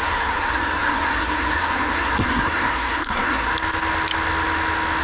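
A computer mouse clicking a few times: a soft knock, then several light ticks a second or so later, over a faint steady electrical hum.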